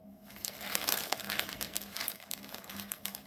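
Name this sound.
plastic bag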